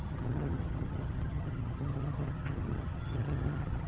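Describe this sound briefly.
Steady road traffic noise with a strong low rumble from passing vehicles.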